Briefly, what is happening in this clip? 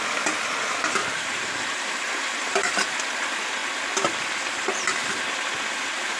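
Chicken sizzling in an iron kadai, with a dozen or so scattered sharp taps and scrapes of a steel spatula on a steel plate as spices are scraped into the pot.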